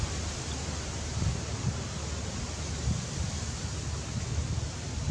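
Wind buffeting the microphone: an uneven low rumble that swells and falls, over a steady hiss.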